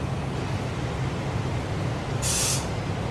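EF65 electric locomotive creeping forward on departure with a steady low rumble. About two and a half seconds in comes a short, sharp hiss, a brief release of air.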